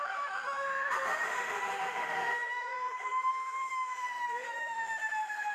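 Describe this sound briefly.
Several fire-truck sirens wailing at once, their pitches rising and falling out of step with each other.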